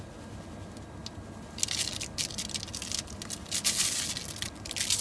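Roasted flaked almonds tipped and shaken out of a glass bowl into a pot of sauce: a dry rustling and crackling in irregular bursts, starting about two seconds in.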